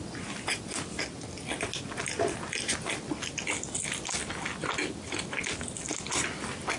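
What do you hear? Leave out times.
Close-miked chewing of a cronut, a flaky croissant-doughnut pastry: a steady run of short crackly mouth clicks.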